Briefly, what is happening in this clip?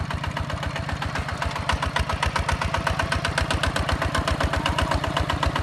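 Single-cylinder diesel engine of a Hinota HG Gold 155 DI two-wheel walking tractor running steadily under load as it pulls a plough through dry soil, with an even, rapid chugging.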